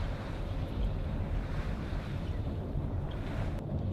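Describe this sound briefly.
A sailboat's inboard engine running steadily under wind noise on the microphone.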